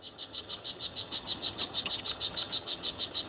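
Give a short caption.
Strawberry poison dart frog (blue jeans morph) calling.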